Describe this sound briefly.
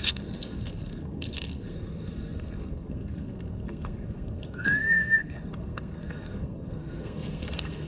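Scattered clicks and knocks of stones underfoot as someone in rubber boots walks and searches over stony mud, over a steady low rumble.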